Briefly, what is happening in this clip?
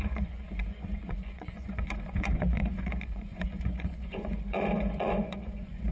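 Low rumble of wind and choppy water against the hull of a moored vessel.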